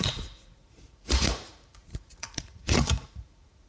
Sound effects > Objects / House appliances
250726 - Vacuum cleaner - Philips PowerPro 7000 series - handle and tube sound
7000, aspirateur, FR-AV2, Hypercardioid, Powerpro-7000-series, Sennheiser, Single-mic-mono, Vacum, vacuum-cleaner